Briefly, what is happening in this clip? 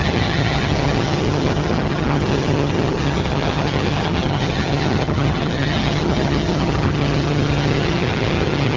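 Gasoline go-kart engine running hard through a lap, its pitch rising and falling as the throttle opens and closes through the corners, with wind buffeting the helmet-mounted camera's microphone.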